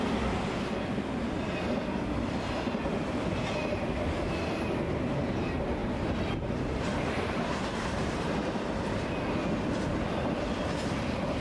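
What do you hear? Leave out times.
Norfolk Southern intermodal freight train's cars, double-stack containers and trailers on flatcars, rolling steadily past at close range, loud and continuous. The wheels click over the rail joints, with short high wheel squeals now and then.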